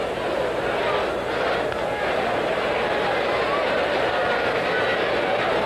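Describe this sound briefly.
Ballpark crowd murmuring steadily.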